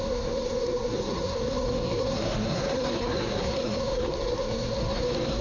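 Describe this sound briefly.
FPV tricopter's brushless motors and propellers whining steadily at cruising throttle, one held tone that wavers slightly, over a rush of wind and hiss.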